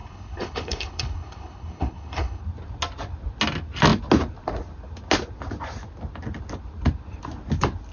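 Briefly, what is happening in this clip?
Clear hard plastic case being fitted onto a MacBook Air: scattered sharp clicks and taps as the shell snaps onto the aluminium body.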